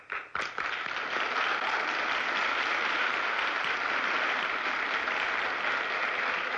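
Studio audience applauding: a few separate claps at first, swelling within about a second into full, steady applause.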